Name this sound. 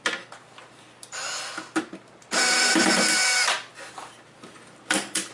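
electric screwdriver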